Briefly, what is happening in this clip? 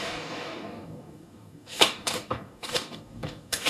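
A tarot deck shuffled by hand: a soft swish.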